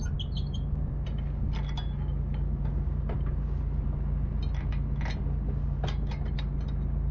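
Tractor engine idling steadily, with scattered sharp metallic clicks and clinks as the hay mower's hitch lever and latch are worked by hand.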